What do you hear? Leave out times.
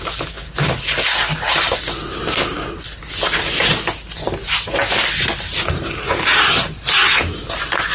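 Paper pages, tags and pockets of a handmade paper journal being turned and handled: paper rustling with many quick flicks and soft taps.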